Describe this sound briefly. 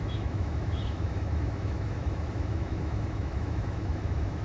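Truck engine idling steadily in stop-and-go traffic, heard from inside the cab as an even low rumble.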